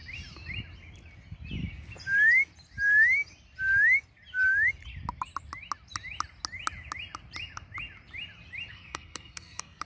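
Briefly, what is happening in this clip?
Songbirds singing.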